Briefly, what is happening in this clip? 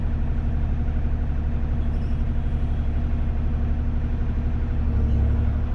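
Kubota KX040 mini excavator's diesel engine running steadily, heard from the operator's seat.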